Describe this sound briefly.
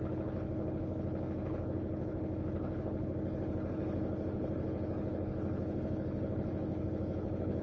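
Train cab at a standstill.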